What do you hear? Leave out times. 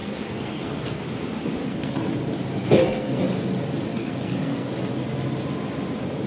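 Marinated chicken tikka pieces deep-frying in hot oil in an iron kadhai: a steady sizzle.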